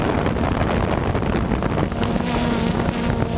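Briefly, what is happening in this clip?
DJI Phantom 2 quadcopter's motors and propellers buzzing steadily, picked up by the camera slung beneath it, with wind rushing over the microphone.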